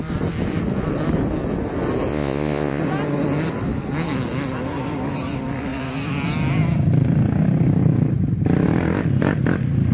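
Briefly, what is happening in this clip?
A motorcycle engine running on the track.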